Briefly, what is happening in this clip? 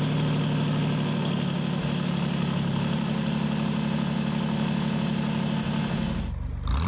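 Alfa Romeo Giulia Quadrifoglio's 2.9-litre twin-turbo V6 (F154) exhaust.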